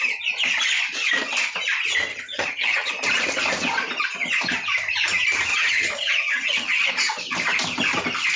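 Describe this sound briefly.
A flock of young broiler chickens peeping and clucking continuously, with bursts of wing flapping and scattered knocks and rustles as birds are handled in a plastic crate.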